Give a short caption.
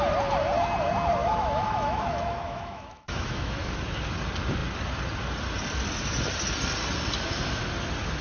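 Several escort sirens sounding at once, switching between slow rising and falling wails, fast yelps and warbles, over the low running of a heavy truck's diesel engine.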